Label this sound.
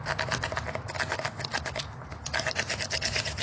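knife scraping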